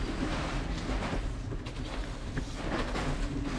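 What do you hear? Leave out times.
Steady rumble of a vehicle riding along city streets.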